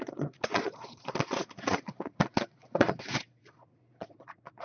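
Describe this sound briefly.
Sealed trading-card box being slit open and its plastic and foil wrapping torn off.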